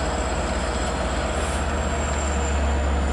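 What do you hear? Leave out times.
Long Island Rail Road DM30AC/DE30AC diesel locomotive running as its train comes into the station.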